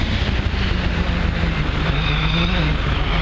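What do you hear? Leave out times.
Citroën DS3 WRC's turbocharged four-cylinder rally engine driven hard, its revs climbing and dropping again and again through gear changes, under a steady rush of wind and road noise on the car-mounted camera.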